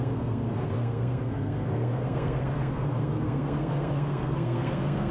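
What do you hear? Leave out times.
A 2-litre banger racing car's engine heard from inside its stripped-out cabin, running steadily at low revs. Its pitch rises and falls several times as the throttle is eased on and off.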